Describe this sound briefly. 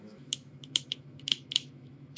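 Small sharp clicks and taps of tools and parts being handled in a smartphone teardown, over a low steady hum.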